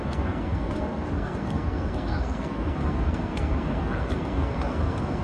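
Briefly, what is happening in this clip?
Irregular light ticks of a great spotted woodpecker pecking at peanuts through a wire-mesh feeder.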